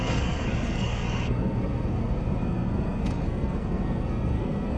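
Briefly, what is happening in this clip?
Steady hum of a car idling, heard from inside the cabin.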